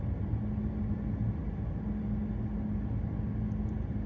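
A car running, heard from inside the cabin: a steady low rumble with a constant hum.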